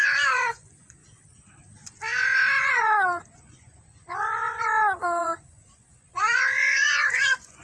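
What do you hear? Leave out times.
A domestic cat meowing repeatedly.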